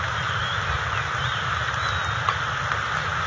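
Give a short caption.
Steady outdoor hiss from the nest camera's microphone, with faint distant bird calls and a few sharp clicks.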